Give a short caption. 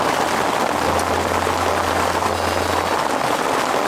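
Steady, heavy rain pattering, with a faint low hum underneath that shifts in pitch now and then.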